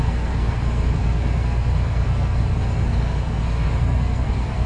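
Semi truck's diesel engine running steadily at an even throttle, with the engine brake off, heard inside the cab over a steady road noise.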